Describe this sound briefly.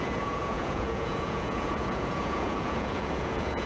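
New York subway trains running on an elevated steel structure: a continuous loud rumble and clatter of wheels on rails, with the wheels squealing on and off in thin high tones.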